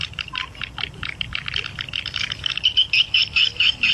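Swiftlet calls: a fast, even run of short, high chirps, about eight a second, getting louder about three seconds in.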